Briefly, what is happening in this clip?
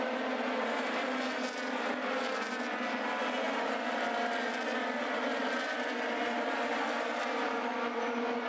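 A field of IndyCars with Honda V8 engines running laps on an oval: a continuous loud engine drone with overlapping rising and falling pitches as cars go past.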